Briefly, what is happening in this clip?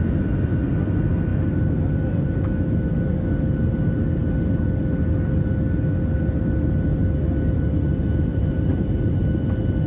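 Jet airliner cabin noise during the climb after take-off: a steady, loud low rumble of engines and airflow heard through the fuselage, with two faint steady whine tones running through it.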